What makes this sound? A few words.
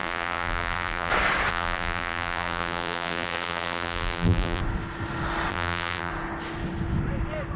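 snow scraping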